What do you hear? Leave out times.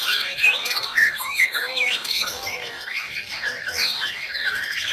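White-rumped shama (murai batu) singing in a dense, unbroken run of rapid whistles, trills and chattering notes.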